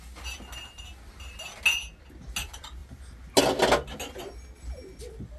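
Steel basin, metal tray and small glass tea glasses clinking and clattering as they are handled, with a few sharp clinks that ring briefly and a louder clatter about three and a half seconds in.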